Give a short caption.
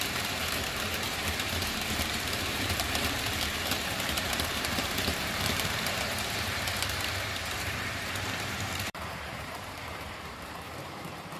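HO-scale model trains running on an analogue DC layout: steady whir of the small electric motors mixed with wheel noise on the rails.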